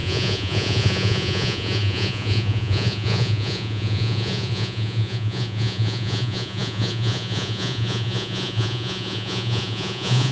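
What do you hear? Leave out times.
John Deere 4440's six-cylinder diesel pulling a weight-transfer sled at full throttle under heavy load, with a high whistle over the engine note.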